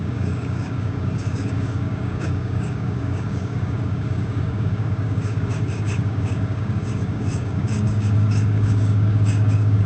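Graphite pencil scratching across sketchbook paper in short strokes as words are written out. A steady low hum runs underneath and gets louder about two-thirds of the way through.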